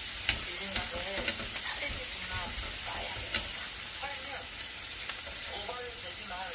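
Pork belly slices sizzling on a hot cast-iron grill pan, with sharp clicks of metal tongs against the pan as the slices are moved and turned, the loudest about half a second in.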